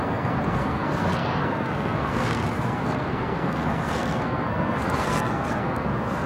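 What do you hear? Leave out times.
Steady city street background noise, a low rumble of traffic, with a few faint brief scuffs scattered through it.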